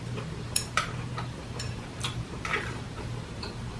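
Eating sounds: a handful of scattered, light, sharp clicks from a metal fork and chopsticks picking at food in takeout trays, over a low steady hum.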